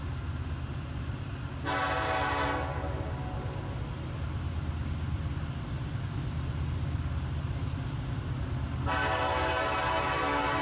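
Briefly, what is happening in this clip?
Norfolk Southern 1067, an EMD SD70ACe diesel locomotive in Reading heritage paint, sounding its multi-chime air horn as it approaches a crossing.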